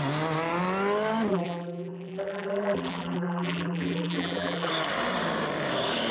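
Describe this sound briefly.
Ford Fiesta R5 rally car's 1.6-litre turbocharged four-cylinder engine at full throttle.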